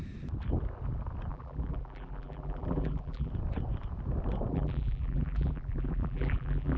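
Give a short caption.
Wind buffeting the microphone in heavy gusts on an exposed, foggy mountainside.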